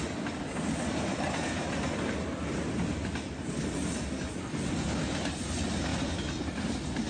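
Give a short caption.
Freight train of boxcars, covered hoppers and gondolas rolling past, steel wheels giving a steady rumble with a clickety-clack over the rail joints.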